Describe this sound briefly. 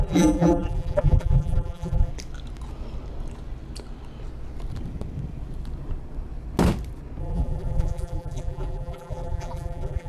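Glass clinks and knocks as a brown glass beer bottle and a stemmed beer glass are handled on a table.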